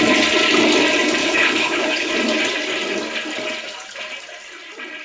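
Water rushing and gurgling, with a faint ringing, fading out over about five seconds.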